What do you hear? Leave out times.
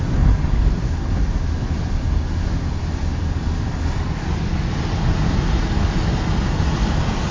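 Car driving on a wet road, heard from inside the cabin: a steady, loud low rumble of engine and tyres with an even hiss over it.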